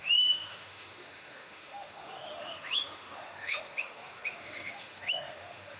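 Short, high-pitched animal chirps and squeaks. A loud arched call comes just after the start, followed by several quick upward-sweeping chirps with softer chirps between them.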